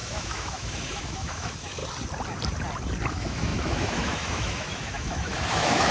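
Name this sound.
sea waves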